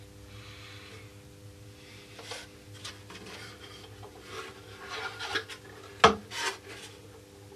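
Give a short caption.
Handling noise of a model aircraft's plywood motor pod and wing-root section as they are turned over in the hands: light rubbing and scraping with scattered small clicks and knocks.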